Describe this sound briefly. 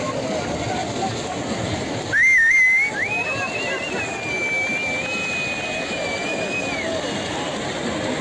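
Ground fountain firework hissing steadily as it sprays sparks.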